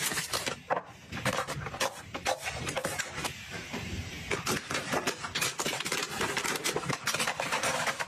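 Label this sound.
packaging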